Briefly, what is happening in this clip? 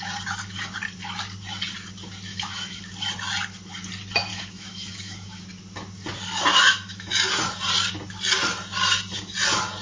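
A spoon stirring and scraping in a pan as milk is worked into a flour-and-butter roux for white sauce.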